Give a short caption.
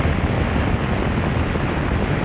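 Steady rush of a car driving on a gravel road: tyre and wind noise with no distinct engine note.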